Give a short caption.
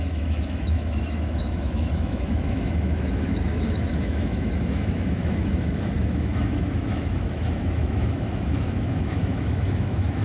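ET22 six-axle electric freight locomotive and a long string of gas tank wagons rolling past on the rails with a steady heavy rumble.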